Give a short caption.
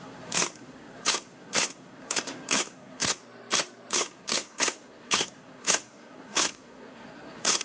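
Smith Corona Coronet Super 12 electric typewriter typing.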